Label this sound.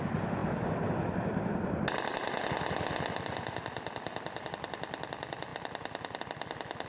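rotary cannon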